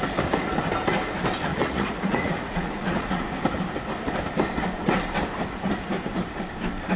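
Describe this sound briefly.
Steam-hauled passenger train pulling away, its coach wheels clicking over rail joints in a steady clickety-clack.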